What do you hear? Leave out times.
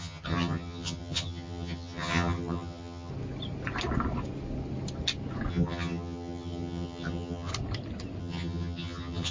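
Water lapping and sloshing against the hull of a small boat, with scattered light clicks and knocks and a low steady hum underneath.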